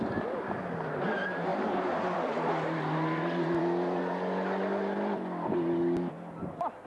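A rally car's engine running hard at high revs, the pitch held and then stepping down as it shifts gear, with the tyres working on tarmac. The note breaks and the level dips near the end.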